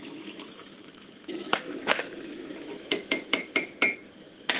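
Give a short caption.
Stainless steel electric kettle clicked onto its base with a few knocks.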